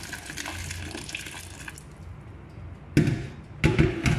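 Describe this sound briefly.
Sauce pouring and draining through a stainless steel mesh strainer into a pot.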